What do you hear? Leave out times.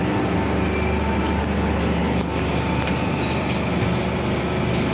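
MTR Island Line train heard from inside the car as it runs into a station: a steady rumble and hiss with a couple of brief, faint, high wheel squeals.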